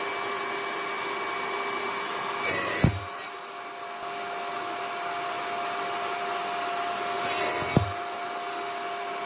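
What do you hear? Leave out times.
Table saw running with a steady motor whine, its blade cutting through wooden boards in a series of short passes, each cut a brief loud burst.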